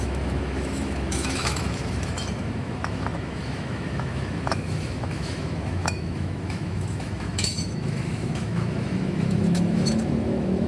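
Scattered metal clinks and clanks as a scooter's CVT front drive pulley face, with its starter ring gear, is handled and slid onto the crankshaft. Under them a motor engine hums steadily, growing louder over the last few seconds.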